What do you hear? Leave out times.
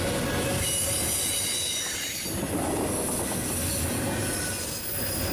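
Double-stack intermodal well cars of a freight train rolling past: a steady, loud rumble and clatter of steel wheels on rail, with high wheel squeal coming and going.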